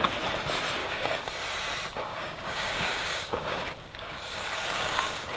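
Rustling and crinkling of an inflated sleeping pad's nylon fabric as it is lifted and shifted over the snow, with a few small knocks.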